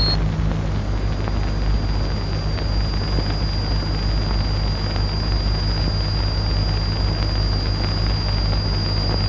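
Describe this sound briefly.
Steady high-pitched tone of a steel plate driven into vibration by a crystal oscillator, making the sand on it form a Chladni sound figure.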